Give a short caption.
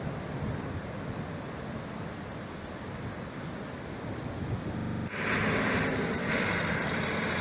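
Ocean surf washing in, with wind on the microphone.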